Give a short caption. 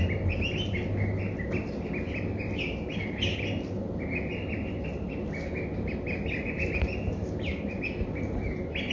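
A group of ducklings peeping constantly, many high-pitched chirps overlapping with only short gaps.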